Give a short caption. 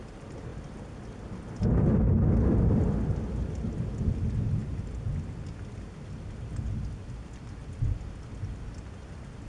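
Thunderstorm with steady rain falling throughout.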